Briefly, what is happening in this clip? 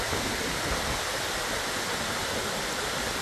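Steady rush of falling and running water from the Iffigfall waterfall and a rocky mountain stream. A few brief low thumps of wind buffet the microphone.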